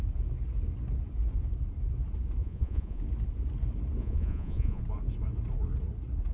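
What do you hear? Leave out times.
Steady low rumble of a vehicle's engine and tyres heard from inside the cabin as it drives along a rutted dirt road.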